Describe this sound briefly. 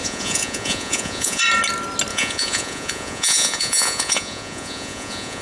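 Metal clinks and knocks of a gear puller and hand tools worked against an air compressor's spoked belt pulley, coming in clusters. A couple of the knocks ring on briefly.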